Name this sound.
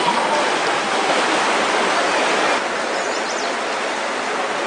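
river water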